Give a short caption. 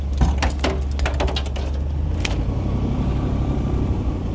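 A motor runs with a steady low hum.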